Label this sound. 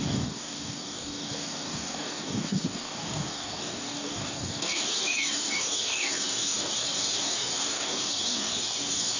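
insects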